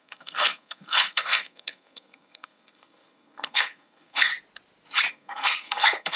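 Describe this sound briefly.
A small spreader scraping paint through a fine mesh stencil in short, repeated strokes.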